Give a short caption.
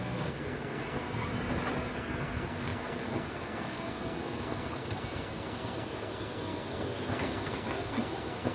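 Komatsu PC200 hydraulic excavators working: diesel engines running with a steady hum, with scattered knocks and clanks as the buckets dig.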